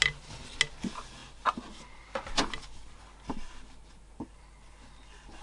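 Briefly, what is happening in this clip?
Handling noise as hands smooth cross-stitch fabric and handle the pieces of a plastic Q-Snap frame: irregular light knocks and taps, about eight in all, with soft rubbing between them.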